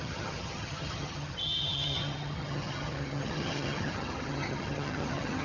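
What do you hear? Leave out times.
Road traffic on a city street: a steady rumble of engines and tyres.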